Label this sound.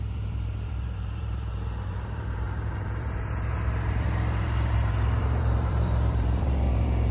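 car engine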